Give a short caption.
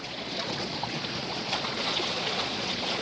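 Shallow sea water lapping and trickling among the rocks and concrete breakwater blocks, a steady wash.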